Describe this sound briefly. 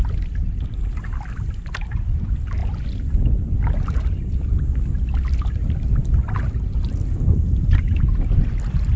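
Wind buffeting a microphone low on a kayak, with irregular splashes and drips from a paddle working the water.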